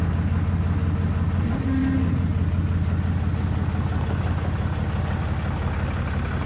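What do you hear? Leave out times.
6.7 L Cummins inline-six turbo diesel in a Ram pickup idling steadily, growing louder as it is approached.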